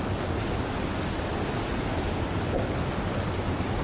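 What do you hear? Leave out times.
Rapids of a rocky stream rushing over and between boulders, a steady, even hiss of water.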